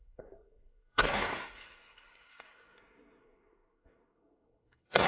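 Two rifle shots about four seconds apart, each a sharp crack followed by an echo that trails off over about a second.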